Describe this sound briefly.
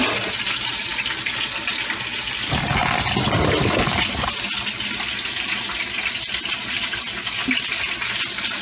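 Breaded fish fillets sizzling in a frying pan, a steady high hiss that grows gradually louder.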